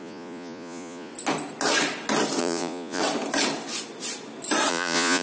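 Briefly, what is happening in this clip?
Steel ladle scraping and stirring semolina and ghee around a metal kadhai in irregular strokes, mixing the suji into the ghee before it is roasted for halwa.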